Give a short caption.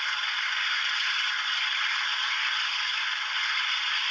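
Sound decoder of a DCC-fitted Bachmann Class 45 'Peak' model locomotive playing its diesel engine sound through a small onboard speaker, thin and hissy, while the model stands still.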